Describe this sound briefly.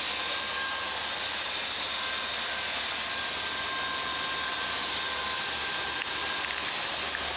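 A vehicle engine idling steadily, with an even hiss over it.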